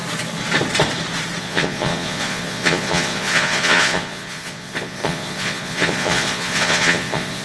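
Polystyrene foam food-container forming machine running: irregular sharp clicks and knocks about every half second over a steady hum, with a burst of hissing about three and a half seconds in.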